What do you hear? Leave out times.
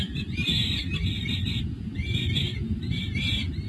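Peregrine falcon fledglings making food-begging calls while an adult feeds them.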